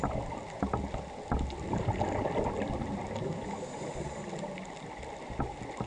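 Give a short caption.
Scuba diver breathing through a regulator underwater.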